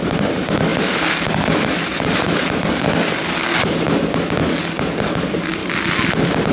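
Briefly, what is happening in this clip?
Fireworks barrage.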